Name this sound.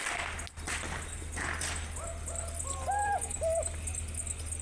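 whip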